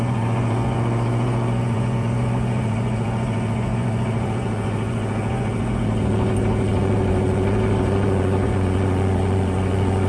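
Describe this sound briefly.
Supercharged 6.2-litre Hemi V8 of a 2017 Dodge Charger SRT Hellcat idling just after a cold start, heard from inside the cabin. Its note changes a few times as the idle settles.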